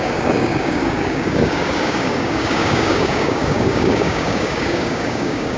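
City bus driving past and pulling away, mixed with cars going by: steady road traffic noise with a couple of brief louder swells.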